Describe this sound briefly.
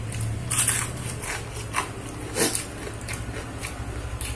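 Close-up eating sounds: a person chewing and smacking, with irregular wet clicks and crunches.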